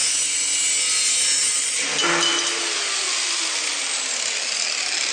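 Angle grinder with a cut-off wheel slicing through a 4-inch steel exhaust pipe, a loud steady grinding hiss. About two seconds in the cut finishes and the grinder winds down with a slowly falling whine.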